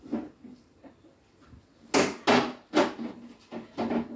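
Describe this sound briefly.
Plastic casing of an O General split AC indoor unit being handled on the wall: irregular clacks, knocks and rattles as its front panel and louvres are pressed and fitted.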